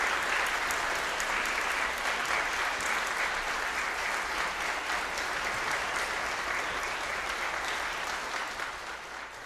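Audience applauding: dense, steady clapping that starts to die away near the end.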